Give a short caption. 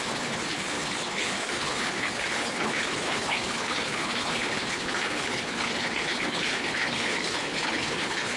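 Heavy rain pouring steadily onto pavement and a patio: a dense, even patter of drops. A few sharper single taps stand out.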